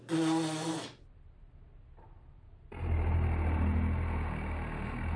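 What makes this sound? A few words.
rumble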